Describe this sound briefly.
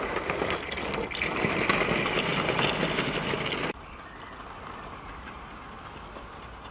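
OO gauge model freight train running past close by on garden railway track, its wheels clicking rapidly over the rails.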